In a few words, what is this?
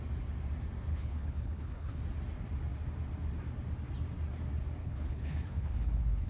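wind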